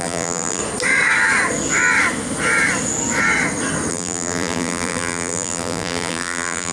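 An animal calling four times in quick succession, the calls about two-thirds of a second apart, just after a sharp click. A high, repeating chirp-like pattern runs steadily behind.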